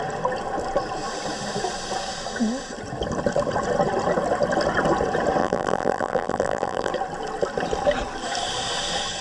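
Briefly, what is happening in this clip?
Underwater scuba audio: a steady rushing wash of water noise.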